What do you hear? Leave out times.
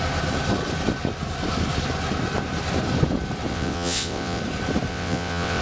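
Freight train passing close by: a steady, loud rumble and clatter of rolling cars.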